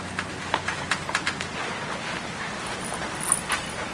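Scattered light clicks and taps of hands working at the floor by an ATM cabinet, with a short high scratchy sound about three and a half seconds in.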